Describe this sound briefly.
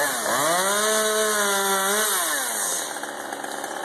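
Two-stroke chainsaw revving: a few short blips.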